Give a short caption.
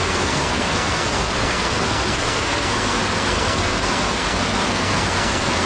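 Steady rushing of wind over the microphone, with tyre noise, on a moving bicycle.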